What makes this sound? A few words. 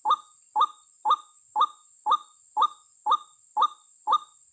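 bird lure call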